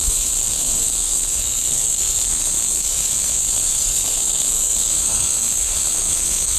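A steady, high-pitched chorus of insects, with a crow cawing twice near the end.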